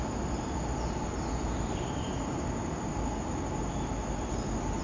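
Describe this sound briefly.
Insects trilling steadily at a high pitch over a low background rumble, with a few faint, brief bird chirps scattered through.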